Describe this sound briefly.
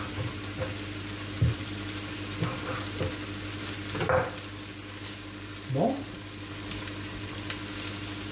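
Kitchen knife cutting raw chicken on a wooden chopping board: scattered short sharp taps and knocks of the blade on the wood.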